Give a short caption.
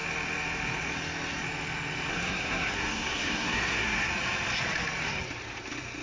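ATV engine running steadily at riding speed, heard close from the rider's helmet camera, with a few small clicks.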